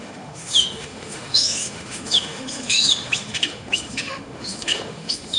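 Many short, shrill chirping and squealing calls overlap, most of them sliding down in pitch. They come thickest in the first half and more sparsely towards the end.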